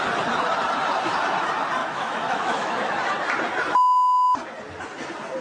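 Several people laughing hard for about four seconds, cut by a half-second censor bleep, a single high steady tone with everything else muted, after which quieter laughter resumes.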